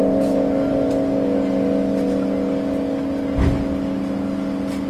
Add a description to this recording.
Ogni giorno, a tutte le ore, come in tutte le Chiese del mondo, suonano le campane.